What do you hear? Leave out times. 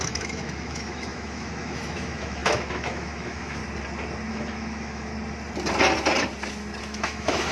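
JCB crawler excavator's diesel engine running steadily under hydraulic load as the bucket digs into a hillside of soil and rock. Short bouts of clattering and crunching from rocks and earth striking the bucket break in repeatedly.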